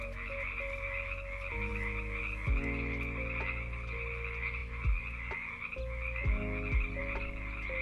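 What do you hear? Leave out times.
A steady, dense chorus of many frogs croaking.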